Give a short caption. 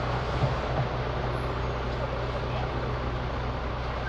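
Garbage truck's engine running steadily at idle, a constant low hum under busy street noise.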